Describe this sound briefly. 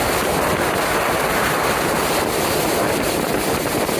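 Yamaha jet boat running under way: a steady engine and jet-drive hum under rushing water, with wind buffeting the microphone.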